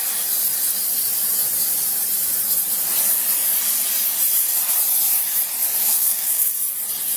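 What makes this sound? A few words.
gas torch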